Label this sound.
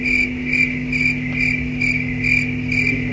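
chirping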